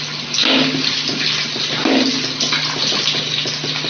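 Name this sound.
knife chopping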